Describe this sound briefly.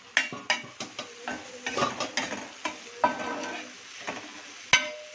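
Steel spatula scraping and knocking on a flat dosa griddle as it stirs and spreads a sizzling egg and onion mixture.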